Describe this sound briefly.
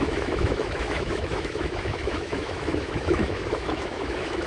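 Water lapping and gurgling along the hull of a small electric boat moving slowly over a choppy lake.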